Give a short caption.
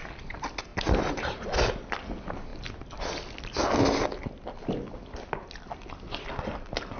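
Several people eating mutton leg and rice with their hands: chewing, biting and smacking, with meat being torn from the bone, heard as irregular clicks and wet noises and a few louder bursts.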